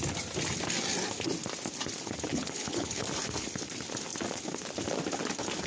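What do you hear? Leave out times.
Footsteps scrambling over loose, wet rocks and gravel: irregular crunches and small clicks of shifting stones.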